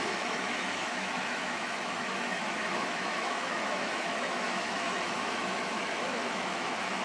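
Steam-hauled passenger train pulling away, a steady rushing noise of steam and moving coaches.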